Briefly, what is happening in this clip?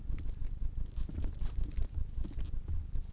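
Airsoft gun firing two rapid full-auto bursts.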